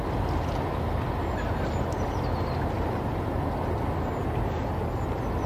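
Steady low drone of a passing cargo ship's engine over an even outdoor rush. A few short, high, falling bird calls come about two seconds in and again near the end.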